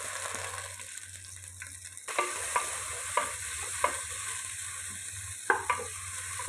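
Sliced onion, capsicum and green chilli sizzling as they drop into hot ghee in a pressure cooker, then stirred with a wooden spatula. Over the steady frying hiss the spatula knocks and scrapes against the pan at uneven intervals from about two seconds in.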